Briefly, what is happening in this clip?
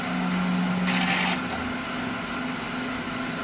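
Large-format inkjet printer running a printhead cleaning cycle: a steady mechanical hum.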